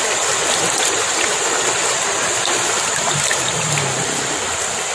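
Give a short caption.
Shallow river running over rocks: a steady rush of flowing water.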